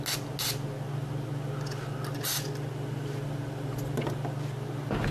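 Three brief hissing spurts of DeoxIT D5 contact cleaner from an aerosol can, sprayed through its thin extension straw onto the wafers of a rotary selector switch to clear light contact corrosion. The spurts come about half a second, one second and two and a half seconds in, over a steady low hum.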